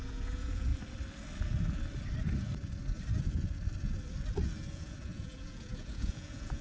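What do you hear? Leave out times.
Sur-Ron electric off-road bike accelerating on a dirt track.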